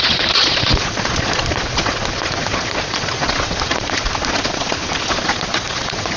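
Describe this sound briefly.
Steady rain falling.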